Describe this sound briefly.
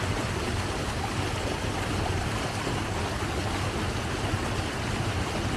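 Muddy rainwater runoff rushing down a small rocky gully in a steady, unbroken roar of water over stones.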